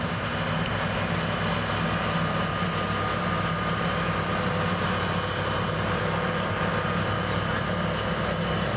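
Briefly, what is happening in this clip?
Sugar beet harvester and beet truck running together: steady diesel engine hum with the rattle of the harvester's elevator as it loads beets into the truck.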